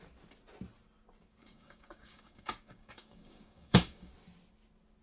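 Trading cards handled by hand: soft sliding and light clicks as cards are shifted, with one sharp click about four seconds in.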